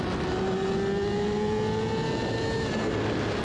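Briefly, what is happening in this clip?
Sport motorcycle engine pulling through the bends, its note rising and falling again and again as the throttle opens and closes, under heavy wind rush on the microphone.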